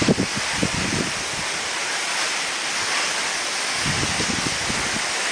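Steady rushing noise of wind, with low gusts buffeting the microphone twice.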